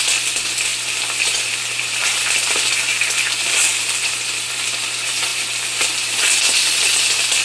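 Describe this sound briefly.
Food sizzling in a hot pan.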